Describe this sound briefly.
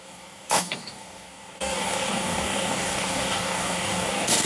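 Heavy pneumatic impact wrench on a truck suspension nut.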